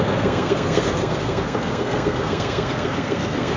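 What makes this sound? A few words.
thresher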